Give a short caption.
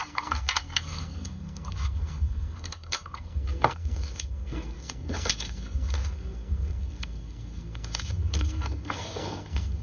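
Plastic packaging crinkling and rustling as small wrapped stationery items are handled and set into a kraft cardboard mailer box, with many light, irregular taps and clicks.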